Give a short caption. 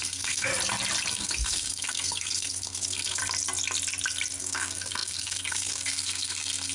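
Whole spices (dried red chillies, bay leaf, cardamoms, cinnamon, star anise, cumin, cloves) sizzling and crackling in hot oil in a pressure cooker while a perforated metal spoon stirs them; this is the tempering of whole garam masala in oil.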